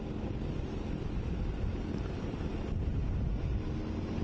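Wind noise on the microphone of a motorcycle ridden at about 50 km/h, over the engine's steady running. The engine's even hum comes through more clearly near the end.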